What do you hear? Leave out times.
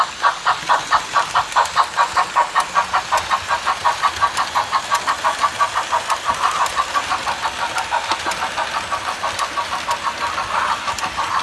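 Märklin H0 Union Pacific Mikado 2-8-2 model steam locomotive's sound decoder playing steam chuffs through its small speaker.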